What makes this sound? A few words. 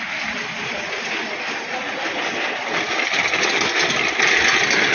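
motor vehicle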